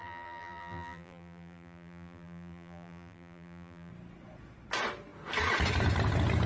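An engine starting: a sudden burst about five seconds in, then the engine running loud and steady. Before it, a short steady tone ends about a second in, followed by a quieter low hum.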